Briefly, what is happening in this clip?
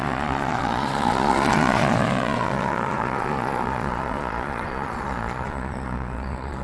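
Porsche Taycan electric car driving past on a tarmac road.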